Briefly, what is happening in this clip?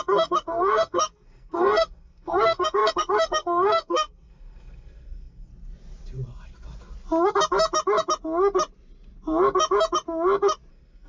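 Goose calls blown by hunters.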